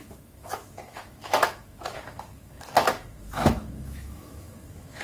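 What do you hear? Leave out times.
Assembled plastic LEGO sections of the Slytherin House Banner set knocking and clicking as they are handled and fitted together: a string of about eight separate short clicks.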